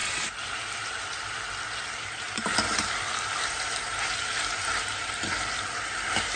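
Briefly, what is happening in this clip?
Ground meat and onions sizzling in a frying pan.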